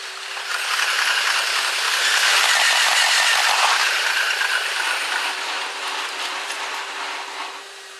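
Passenger trains passing on the tracks, played at six times normal speed, so the wheel and rail noise becomes a fast, dense rattling clatter. It swells about half a second in and dies away near the end.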